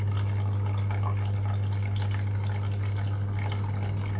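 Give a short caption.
Water trickling and dripping over a steady low hum.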